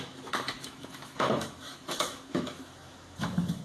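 A handful of light, irregular clicks and taps from equipment being handled on a workbench, with a brief low murmur near the end.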